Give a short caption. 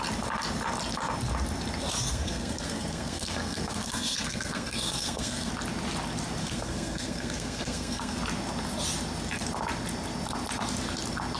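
Small dogs eating kibble from stainless steel bowls: irregular crunching and chewing with scattered sharp clicks.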